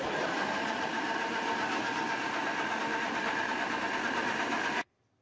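Electric kitchen blender running for about five seconds, blending chopped beetroot with water into juice; it starts and stops abruptly.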